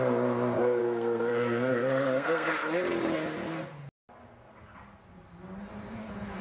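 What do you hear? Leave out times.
Rally cars driven flat out through a bend, one after another in four short passes, each cut off abruptly. The engines rev high, and their pitch rises and drops with gear changes and lifting off.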